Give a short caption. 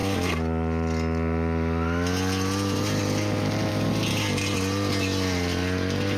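Petrol brush cutter engine running at high revs, its pitch wavering as it cuts through undergrowth.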